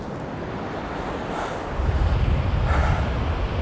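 Wind buffeting the microphone over the rush of rough surf breaking on the shore, the gusts growing stronger about halfway through.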